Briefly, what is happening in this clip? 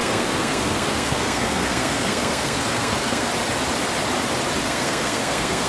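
Waterfall falling steadily, a continuous rush of water that holds at one level throughout.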